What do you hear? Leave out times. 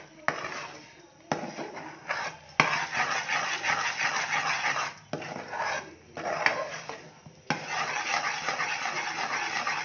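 Steel spoon stirring and scraping thick, cooked jaggery syrup around a metal pan, in several spells with short pauses between.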